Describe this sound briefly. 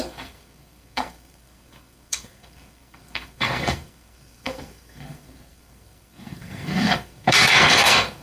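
Light taps and clinks of hands and a utensil working on a baking sheet, scattered through the quiet.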